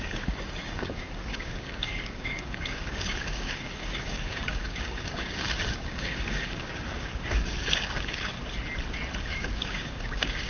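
Seawater trickling and splashing off a wet rope as it is hauled hand over hand into a kayak, with a couple of slightly louder splashes about seven and a half seconds in.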